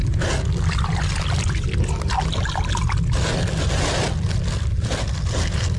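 Wet mud squelching and a plastic sack crinkling as a soil-filled sack is trodden down to dam an irrigation ditch, with water trickling around it, in irregular bursts.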